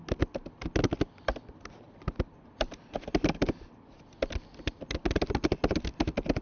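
Computer keyboard being typed on, keys clicking in quick bursts with short pauses between them.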